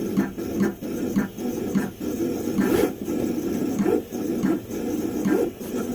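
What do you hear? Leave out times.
Vevor 28-inch vinyl cutter plotting a detailed drawing at speed.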